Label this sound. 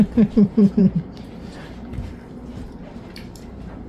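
laughter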